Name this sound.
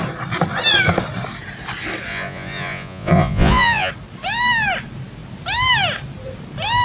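kitten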